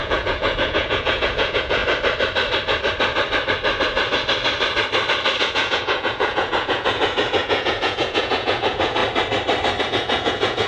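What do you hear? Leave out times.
Cumbres & Toltec narrow-gauge 2-8-2 steam locomotive working hard.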